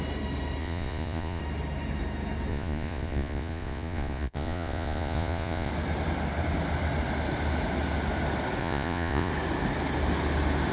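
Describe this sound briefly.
Passenger trains running through a large station: a steady low hum and rumble of the trains and their wheels on the rails.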